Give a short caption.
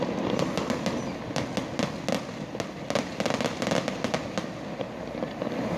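Aerial fireworks shells bursting in rapid volleys of sharp bangs.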